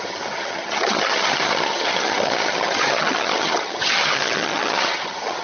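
Gentle surf washing up over sand, swelling as a wave comes in at the start and again about four seconds in.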